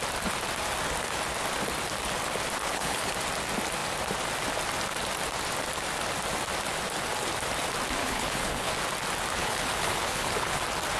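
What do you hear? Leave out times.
Steady rain falling: a dense, even hiss with many small sharp drop ticks scattered through it.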